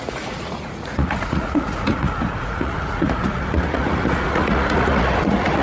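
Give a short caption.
Goat kids' hooves clattering and tapping irregularly on a wooden doghouse roof as they jump onto it and scramble about.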